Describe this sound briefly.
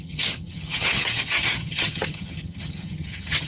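Dry brown floral foam with a brittle white crust being crushed and crumbled by hand: a run of irregular crisp crunches and crackles in uneven clusters as chunks break off and grind into crumbs.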